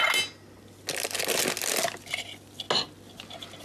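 Opening a Funko Soda tin: a sharp metallic clatter at the start, then about a second of crinkling and rustling packaging as the contents are pulled out, and a single click near the end.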